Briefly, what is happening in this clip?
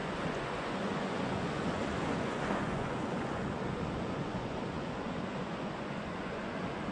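Surf washing and breaking in the shallows, with some wind on the microphone.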